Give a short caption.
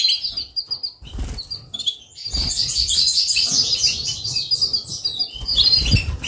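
Canaries chirping in short, rapid trills, with wing flutters and scattered sharp knocks.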